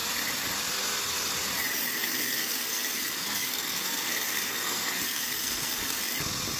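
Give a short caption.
Homemade mini lathe driven by a juicer's electric motor, running steadily with a high whine.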